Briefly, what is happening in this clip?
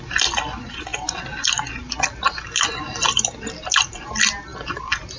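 Close-up eating sounds of fried chicken wings: chewing and sucking on the meat and bones, with scattered wet mouth clicks and smacks.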